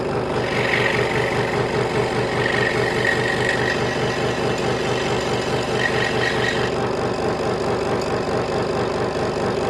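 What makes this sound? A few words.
scroll saw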